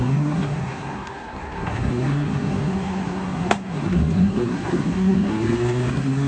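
Jeep Wrangler JK's engine revving in repeated rising surges as it crawls up over rocks under load, with a single sharp bang a little past halfway.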